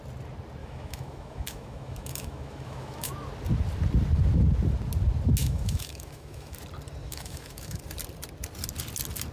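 A series of sharp clicks and crunching handling noises, with a cluster of low thuds about three and a half to five and a half seconds in.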